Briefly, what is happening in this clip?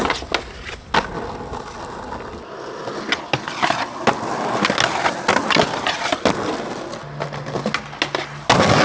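Skateboard on concrete.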